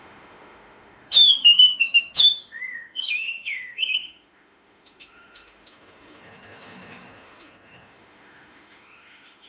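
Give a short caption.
Orange-headed thrush singing.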